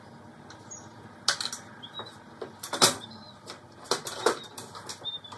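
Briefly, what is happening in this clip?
Scattered knocks and clanks from an aluminium stepladder being moved and climbed.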